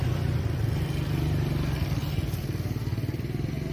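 An engine running steadily, a low continuous drone with no revving.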